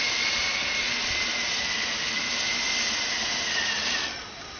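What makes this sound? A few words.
electric motor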